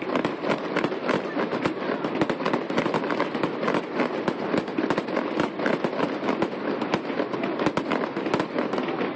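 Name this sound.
fireworks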